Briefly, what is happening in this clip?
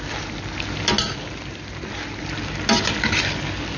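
Metal slotted spoon stirring chicken pieces in a stainless steel pot, knocking and scraping against the pot at irregular intervals. Food sizzles steadily underneath.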